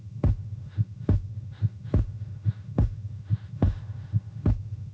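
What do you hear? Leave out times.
Soundtrack beat.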